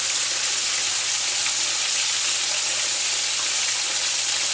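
Flour-dredged thin pork chops frying in hot oil in a skillet: a steady sizzling hiss with fine crackling.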